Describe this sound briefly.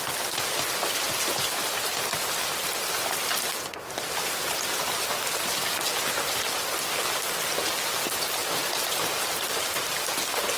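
Gentle, steady rain.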